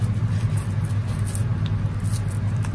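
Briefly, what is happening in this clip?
Soft, irregular patting and squishing of chicken and lentil shami kabab mixture being pressed into patties between wet hands, over a steady low hum.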